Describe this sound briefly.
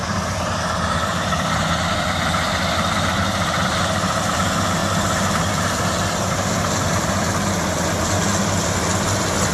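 Vardhman VCH-2200 track combine harvester running steadily under load as it cuts paddy.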